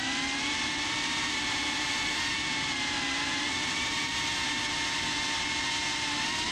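FPV quadcopter's brushless motors and propellers whining, picked up by the onboard camera, the pitch drifting gently up and down with throttle over a steady rush of prop wash.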